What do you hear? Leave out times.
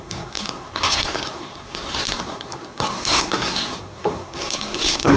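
Foil wrappers of Magic: The Gathering collector booster packs crinkling and crackling in irregular bursts as the packs are handled and set down on the table.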